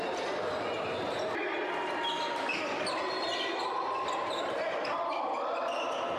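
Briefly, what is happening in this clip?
Live game sound in a large echoing gym: a basketball bouncing on the hardwood court, amid the voices of players and spectators.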